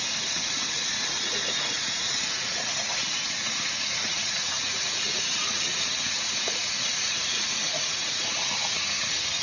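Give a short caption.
A steady hiss throughout.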